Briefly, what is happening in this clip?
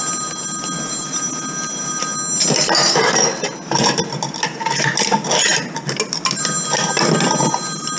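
Metal clinks, taps and scrapes of a screwdriver working at a microwave magnetron's steel casing.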